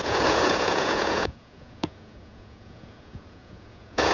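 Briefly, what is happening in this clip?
FM radio static hissing from a small car-style AM/FM radio's built-in speakers as it is tuned across the band between stations.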